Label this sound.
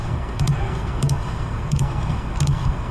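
computer mouse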